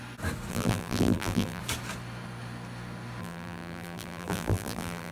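A few knocks and thumps about a second in, and two more near the end, over a steady low hum.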